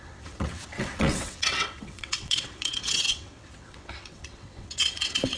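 Small plastic dress-up accessories, a bead necklace and sunglasses, being handled and knocked together, giving light clicking and clinking with a sharper knock about a second in.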